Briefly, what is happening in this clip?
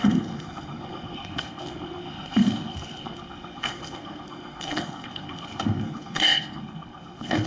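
A metal spoon scooping thick buckwheat porridge out of a pot onto a glazed plate.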